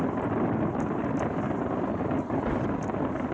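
Steady rumble of a dense fireworks barrage, with a few faint crackles on top.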